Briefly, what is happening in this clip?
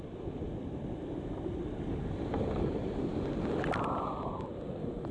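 Whitewater rushing as a kayak runs down a granite slide rapid, the spray hitting the camera.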